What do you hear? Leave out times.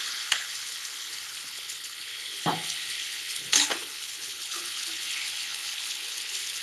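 Gram-flour (besan) omelette batter sizzling in hot oil in a non-stick frying pan, a steady frying hiss from the moment it is poured. A few sharp knocks sound over it.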